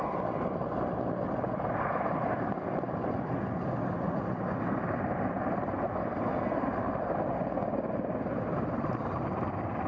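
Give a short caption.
Sikorsky S-64 Skycrane heavy-lift helicopter hovering low, its twin turbine engines and six-blade main rotor running loud and steady, easing off slightly a couple of times.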